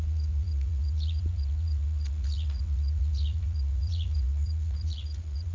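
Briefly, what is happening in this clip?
Summer outdoor ambience: insects drone steadily, high-pitched.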